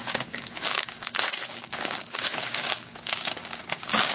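A metallised foil blind bag crinkling and crackling as it is handled and pulled open by hand, loudest near the end.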